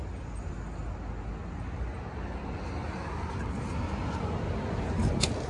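Street traffic noise, swelling a little as a car passes, then sharp clicks near the end from a glass entrance door's handle and latch as the door is pulled open.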